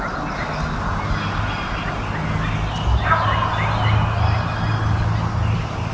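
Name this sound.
turkey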